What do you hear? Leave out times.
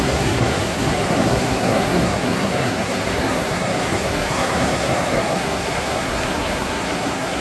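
Ocean surf breaking and washing up a sandy beach: a steady, unbroken rush of noise.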